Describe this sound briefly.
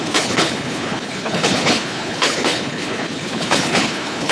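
Train running on jointed track.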